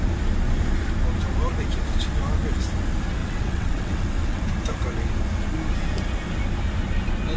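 Steady low rumble of a running vehicle heard from inside its cabin, with a few faint voices in the background.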